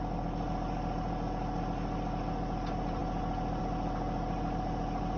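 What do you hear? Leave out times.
Compact tractor's diesel engine idling steadily.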